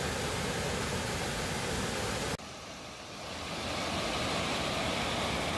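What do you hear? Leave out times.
Mountain waterfall pouring over granite ledges into a rock pool: a steady, loud rush of falling water.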